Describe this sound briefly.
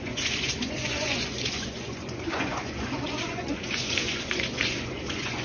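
Water poured over a goat and splashing on its coat and the wet concrete in a few spells, with faint goat bleats between them.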